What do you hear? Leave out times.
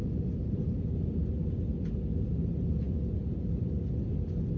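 Steady low rumble of cabin noise inside an Airbus A320-family jet airliner in flight: engine and airflow noise.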